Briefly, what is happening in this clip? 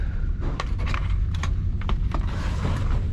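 Large sheet-metal cover panel of a fan coil unit being worked loose and handled: a scatter of short metal knocks, clicks and scrapes over a steady low rumble.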